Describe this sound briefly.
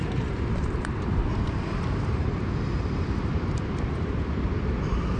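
Steady low rumble of wind on the microphone outdoors.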